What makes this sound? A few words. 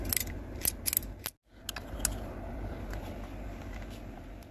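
crimping tool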